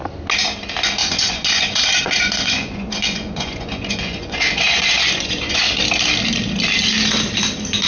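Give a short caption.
Continuous clinking and clattering of small hard objects knocked together, many quick clicks with short pauses.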